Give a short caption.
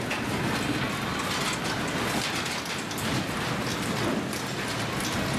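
Steel railway-platform canopy and its fittings rattling without a break as an earthquake shakes the station, a dense, steady clatter.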